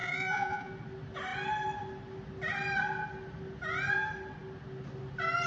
Soundscapes > Indoors
Cat In Heat
I have a female cat that in heat. She meow loudly in my home. I record it using my phone.
animals, cat, meow